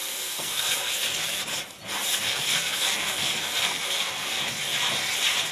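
Liquid oxygen being bled off from a disconnected filling hose: a steady hiss of escaping cold oxygen. It swells up about a second in, cuts out briefly near two seconds, then carries on.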